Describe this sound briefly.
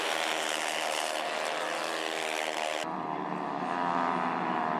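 A pack of 110 cc racing motorcycles running hard at high revs, their engine pitch rising and falling through gear changes as they pass.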